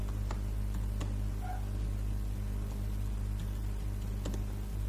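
Steady low electrical hum from the recording setup, with a few faint computer-mouse clicks.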